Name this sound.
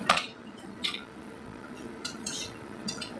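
cooking utensils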